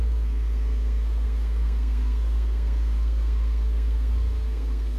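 Peugeot Expert van's diesel engine running steadily, a low, even rumble.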